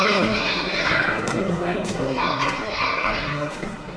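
Children's voices calling and chattering, with high rising calls a few times, echoing in a rock tunnel.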